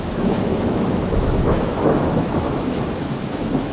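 Steady rain with a low rolling rumble of thunder that swells about halfway through and eases off near the end.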